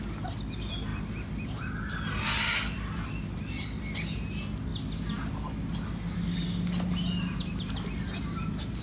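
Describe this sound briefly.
Birds calling.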